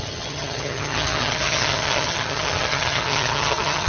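Sugarcane harvester running, a steady low engine drone, with a louder rushing noise joining about a second in.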